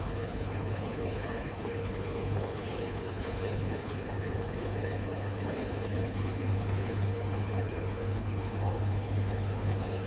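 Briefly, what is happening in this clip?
A vehicle running with a steady low hum.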